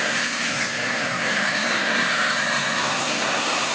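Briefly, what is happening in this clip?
Super Stock diesel pulling truck's Duramax diesel engine at full throttle under load while pulling the sled, loud and steady, with a high turbo whistle slowly rising in pitch.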